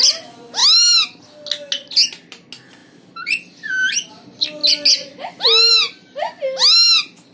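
Alexandrine parakeet calling: several loud arched squawks that rise and fall in pitch, mixed with quick short chirps and clicks.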